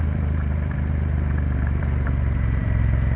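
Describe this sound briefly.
Honda Varadero XL1000's 996 cc V-twin engine running under way, heard from the bike, its note rising and falling with the throttle.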